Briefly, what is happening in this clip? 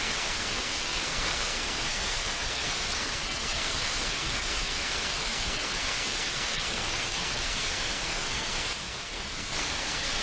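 Steady, even hiss with no distinct events.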